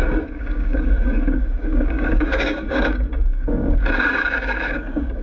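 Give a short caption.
Onboard sound of a sailing keelboat under way: wind buffeting the camera's microphone over water rushing along the hull, with scattered knocks and rubbing from crew and lines moving against the boat.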